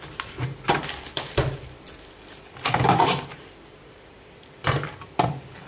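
Clicks, knocks and clatter of a Tefal hand blender's slicer attachment being taken apart: the motor unit is unlatched and lifted off, then the clear plastic lid with its feed tube is pulled off the bowl. The knocks come irregularly, loudest in a cluster about two and a half seconds in, with more near the end; no motor is running.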